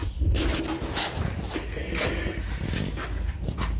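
A few faint, scattered clicks and light knocks over low background noise, about a second apart early on.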